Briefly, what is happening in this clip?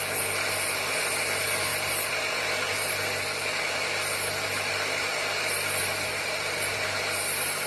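Bench grinder running steadily with a low hum while an agate stone is held against its spinning grey wheel, a high hiss coming and going as the stone is worked.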